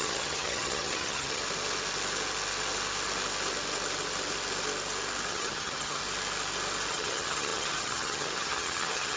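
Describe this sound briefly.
Kobalt 6-amp orbital one-handed reciprocating saw running hard with a Milwaukee blade, cutting through a block of old, dry glued-up 2x4s: a steady motor whine with blade chatter.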